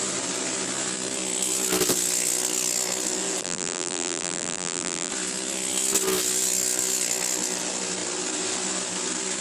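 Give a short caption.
Motor vehicle engine running steadily as it circles the wooden wall of a well-of-death drum.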